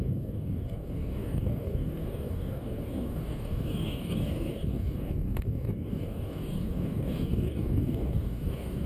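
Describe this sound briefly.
Wind buffeting the microphone of a camera on a paraglider in flight: a steady, heavy low rumble.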